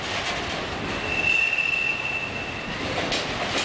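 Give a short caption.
Freight train passing close by: CSX diesel locomotives go by first with a heavy low engine sound. A string of autorack cars follows, their wheels clattering over the rails with brief high-pitched squeals.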